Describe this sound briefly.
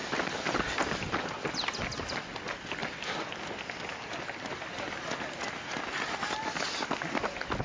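Footsteps of many runners in a half marathon hitting asphalt, a continuous patter of quick strikes as a pack passes close by, with voices in the background.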